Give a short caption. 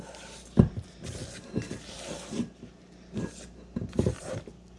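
Rubber spatula folding whipped topping into a cream cheese mixture in a stainless steel bowl: repeated soft swishing and scraping strokes against the metal.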